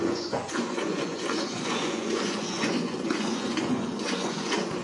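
Cow being milked by hand: streams of milk squirting from the teats into a metal pail in a steady run of spurts.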